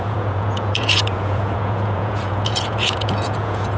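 Ramrod scraping and tapping in the barrel of a Thompson Center Hawken muzzleloader as it pushes a patched round ball down onto the powder charge: a few short scrapes and clicks about a second in and again around three seconds in, over a steady low hum.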